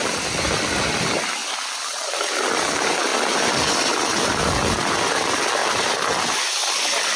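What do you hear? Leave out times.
Heavy downpour: a steady hiss of rain falling and splashing.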